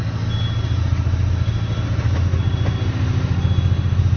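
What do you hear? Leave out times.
Diesel engine of a tractor-trailer truck running at low revs while reversing, heard from inside the cab.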